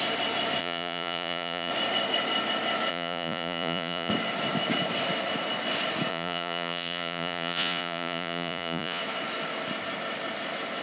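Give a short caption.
DB Cargo Class 66 diesel locomotive hauling flat wagons past: the engine running steadily under the rumble and clatter of the wheels on the rails.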